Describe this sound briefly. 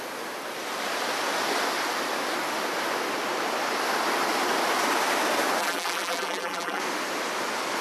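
Small ocean waves breaking and washing up a sandy beach.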